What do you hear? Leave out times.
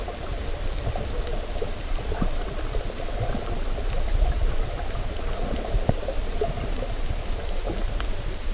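Underwater ambience picked up through a waterproof camera housing: a steady, muffled low rumble with many small clicks and pops scattered through it.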